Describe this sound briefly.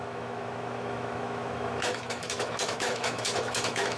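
Kodak Carousel slide projector with a stack loader fitted, running with a steady fan hum.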